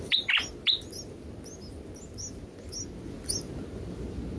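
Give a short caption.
Red-whiskered bulbuls at the nest: six sharp, downward-sweeping chirps, several in quick pairs, over a steady run of faint high twittering.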